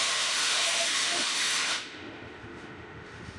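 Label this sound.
spray discharge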